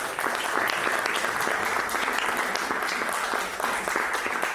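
Small audience applauding steadily.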